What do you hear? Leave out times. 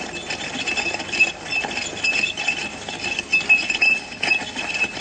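Insects on a pine-needle anthill: a dense crackle of tiny clicks and rustles, with a thin, high chirring tone that keeps breaking off and starting again.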